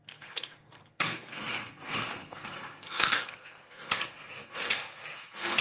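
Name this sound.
toy car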